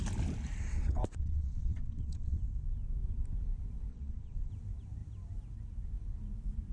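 Wind buffeting an action camera's microphone: a steady low rumble, with a couple of sharp clicks about half a second in and near the end.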